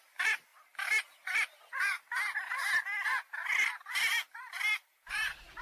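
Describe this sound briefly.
Calls of the belkok, a rice-field bird, played as a hunting lure.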